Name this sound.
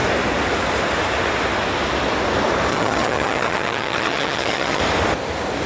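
ocean surf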